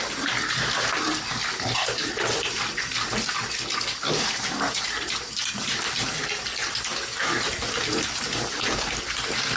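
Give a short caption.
A group of young pigs eating at a trough: a dense, steady run of chewing smacks and slurps, with a few grunts.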